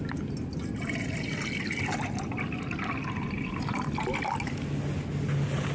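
Water pouring from a soft plastic water bottle into a Jetboil cook cup, a steady trickle filling the cup for a few seconds and stopping with a brief gurgle about four and a half seconds in.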